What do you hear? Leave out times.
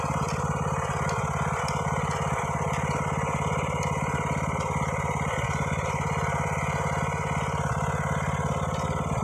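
Ogawa rotary tiller's small engine running steadily.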